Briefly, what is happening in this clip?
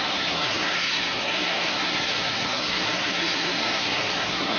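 Shadow microlight's two-stroke engine and propeller droning in flight.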